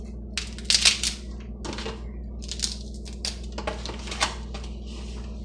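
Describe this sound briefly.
A plate and pieces of leftover crab being set out on a stovetop: scattered clinks and knocks.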